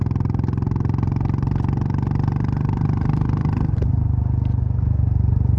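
Motorcycle engine running steadily under the rider while cruising, a fast, even pulse of firing strokes. About three and a half seconds in, its sound turns lower and duller.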